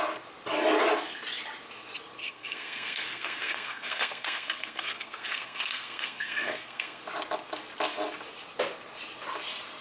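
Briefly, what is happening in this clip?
A sheet of paper being folded by hand on a tabletop: the paper rustles and slides, with many sharp, crisp taps as the creases are pressed down.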